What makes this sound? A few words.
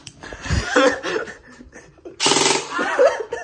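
airsoft gun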